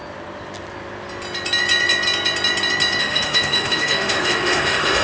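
Automatic level-crossing warning bells start up about a second in and ring on in a rapid, even clanging, the signal that the crossing has been triggered by an approaching train.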